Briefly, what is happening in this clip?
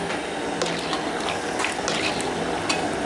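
Metal ladle stirring a thick beef gravy in a large aluminium pot, with irregular scrapes and knocks against the pot, over the steady roar of an LPG gas burner.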